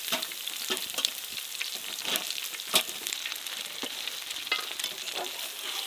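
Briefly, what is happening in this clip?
Sturgeon steaks sizzling in a wire grill basket over hot charcoal, a steady crackle full of small pops.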